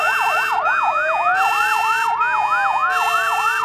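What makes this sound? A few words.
siren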